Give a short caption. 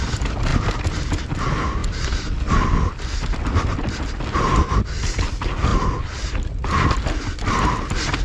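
A mountain bike is ridden hard down a rough, loose trail: continuous rattling, knocking and tyre and wind noise.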